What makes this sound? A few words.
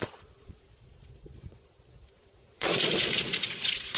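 rifle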